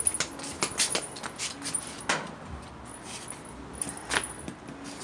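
Small plastic ball tapping and rolling on a hard stone floor as a kitten bats it about: a scatter of light, irregular clicks and taps, with a few sharper knocks about a second, two seconds and four seconds in.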